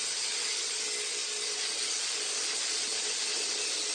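Electric angle grinder cutting through steel brackets on a mini bike's fender, running under load with a steady whine over a hiss of disc on metal.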